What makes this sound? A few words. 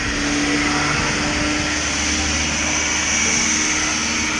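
vehicle engine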